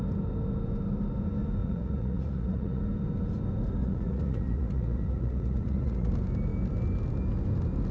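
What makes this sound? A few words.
jet engine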